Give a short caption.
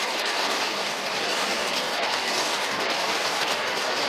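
Oiled steel wheels of a long string of 1:29-scale Aristo-Craft 100-ton coal hoppers rolling over the track, making a steady rolling noise.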